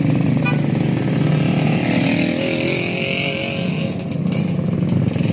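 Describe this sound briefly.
Small motor scooters riding past one after another, their engines running, with cars passing close among them.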